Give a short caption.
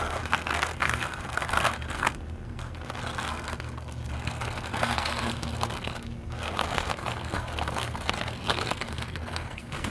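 Yellow tissue paper being slowly crinkled and crumpled by hand, crackling rustles that swell and fade in slow waves.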